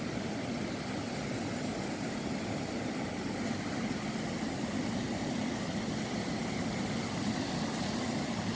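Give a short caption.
Steady rumbling roar of wind buffeting the microphone, mixed with the wash of surf breaking on a rocky shore.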